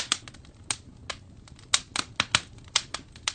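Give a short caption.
Wood fire crackling in a fireplace.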